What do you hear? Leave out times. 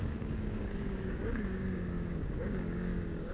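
Wind rushing over the microphone on a moving Honda NC750X motorcycle, with the bike's parallel-twin engine droning underneath.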